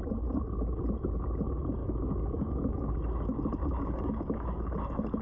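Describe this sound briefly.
Steady gurgling and rushing of aquarium water, heard through a camera submerged in the tank.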